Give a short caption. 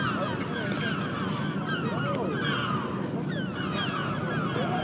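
A flock of birds calling, many short overlapping chirps and honks.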